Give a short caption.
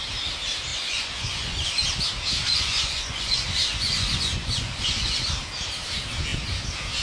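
A large flock of rose-ringed parakeets screeching together: a dense, unbroken chorus of overlapping high-pitched calls.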